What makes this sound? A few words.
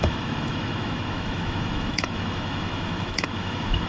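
computer mouse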